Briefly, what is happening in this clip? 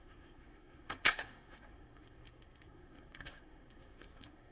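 Hammer tapping a steel punch against a brake-pad retaining pin in an alloy brake caliper.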